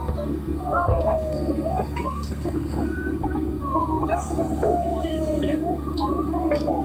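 A fishing boat's engine runs steadily with a constant low hum. Voices on board call out over it, with several long, falling calls.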